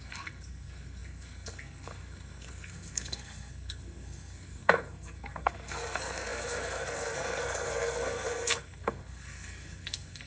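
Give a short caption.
A plastic sample bottle being dipped and filled in standing cave water.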